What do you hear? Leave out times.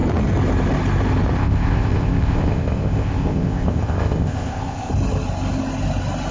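Engine of a ride-on trencher with a backhoe attachment running at a steady pitch as the machine drives across the yard.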